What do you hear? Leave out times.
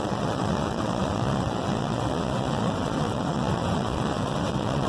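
Waterfall pouring over rock ledges into a whitewater stream: a steady rush of falling water.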